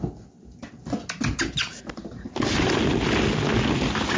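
Goldendoodle puppies' paws and claws on a hardwood floor: a few separate sharp clicks, then from about halfway a busy, continuous pattering and scrabbling as they scamper about.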